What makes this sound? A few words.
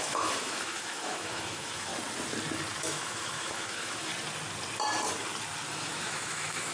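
frying pan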